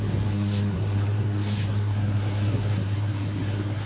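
A steady low hum with a few faint, brief clicks and scrapes of small parts being handled, as the spider gears are taken out of an RC truck's differential.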